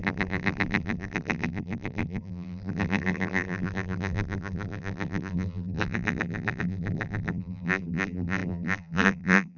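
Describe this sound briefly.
Mallard duck call blown hard, close by: long runs of fast chattering feed calls.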